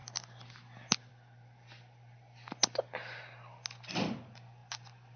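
Scattered sharp clicks and taps with a couple of short rustles, typical of a phone being handled close to its microphone, over a steady low hum.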